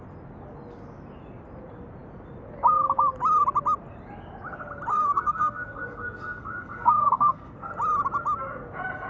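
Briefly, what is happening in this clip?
Zebra dove (perkutut) singing.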